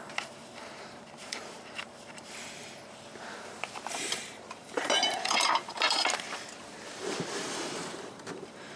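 Clattering and scraping of a Tanaka chainsaw being handled and tipped over a waste-oil pan to drain its chain oil, with a few sharp clicks and a burst of rattling knocks in the middle.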